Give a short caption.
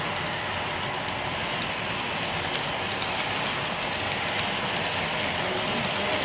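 HO scale double-stack container cars rolling past on model track: a steady hiss of small metal wheels on the rails, with scattered light clicks as the wheels cross rail joints and turnouts.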